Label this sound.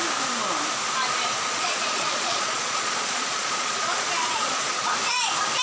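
laughter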